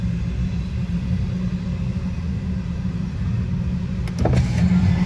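Freight train's double-stack container cars rolling past, a steady low rumble of wheels on rail, heard from inside a car. It grows a little louder near the end.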